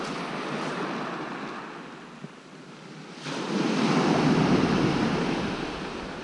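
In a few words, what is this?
waves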